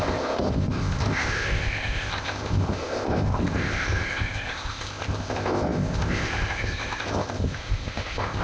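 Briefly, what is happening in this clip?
Wind buffeting the microphone over open-sea chop and water washing against a rowing boat's hull.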